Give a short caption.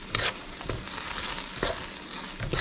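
Coconut milk sauce sizzling steadily in a large metal wok while octopus pieces are stirred in with a wooden spatula.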